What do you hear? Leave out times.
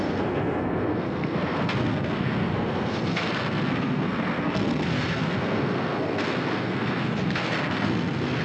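Battle noise of artillery fire and explosions.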